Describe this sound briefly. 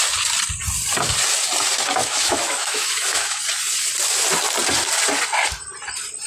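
Leaves and branches rustling and crackling as a long bamboo pole is pushed and worked through the tree's foliage, with many small clicks of the pole against twigs.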